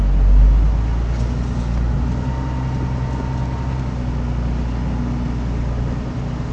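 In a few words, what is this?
car engine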